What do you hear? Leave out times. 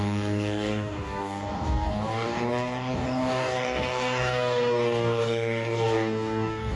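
Radio-controlled model airplane's engine and propeller running, the pitch sliding up and down as it manoeuvres.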